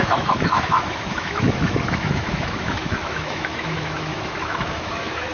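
Water washing and trickling steadily along the hull of a slow-moving canal tour boat.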